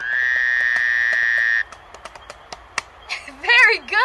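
A steady, high held tone for about the first two seconds, then a run of sharp, uneven knocks of a hand drumming on a wooden log, with a voice coming in near the end.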